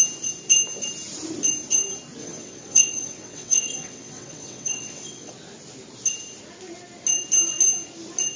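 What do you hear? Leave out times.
A small metal cattle bell on a feeding calf's neck ringing in irregular short jingles, single strikes and quick clusters of two or three, each with the same bright ringing pitch, as the animal moves its head while eating.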